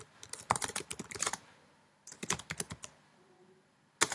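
Typing on a computer keyboard: quick runs of keystroke clicks as a name is typed, in three spells with short pauses between them.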